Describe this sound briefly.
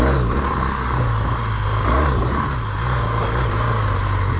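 Dual-sport motorcycle engine running under way on a dirt road, heard from the riding bike, its note rising and falling as the throttle changes.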